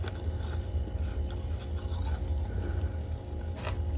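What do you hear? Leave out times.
Thick freezer frost being scraped and crunched by hand.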